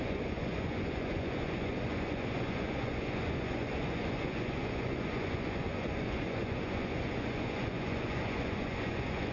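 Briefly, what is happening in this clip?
Helicopter in flight: a loud, steady rush of rotor, engine and wind noise that keeps up without a break.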